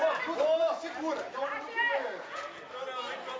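Voices of several people shouting and calling out over one another, as spectators and coaches do at a grappling match.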